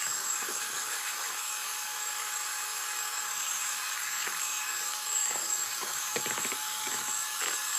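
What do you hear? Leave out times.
Electric hand mixer running steadily at one speed, its beaters churning thick soured milk in a plastic basin to bring out the butter, with a thin motor whine and a few short knocks now and then.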